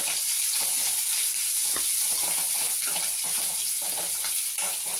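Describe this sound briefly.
Sliced onions, curry leaves and green chillies sizzling in oil in a metal kadai while being sautéed, with a metal spoon repeatedly scraping and clinking against the pan.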